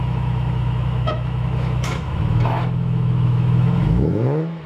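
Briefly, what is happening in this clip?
Ford Falcon's naturally aspirated Barra 4.0-litre inline-six running steadily, with a few sharp clicks.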